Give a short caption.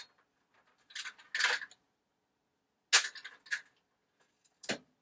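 Tongveo PTZ camera's pan and tilt mechanism moving the head through its power-up self-calibration. It sounds as a string of short clicks and brief mechanical bursts.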